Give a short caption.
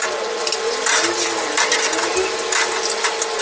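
Metal ladle scooping in a stainless steel stockpot, with irregular light clinks and taps against the pot as boiled duck pieces are lifted out into a bowl.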